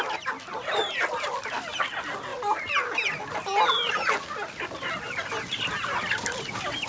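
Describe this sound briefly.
A large flock of chickens clucking and squawking together, many birds calling over each other.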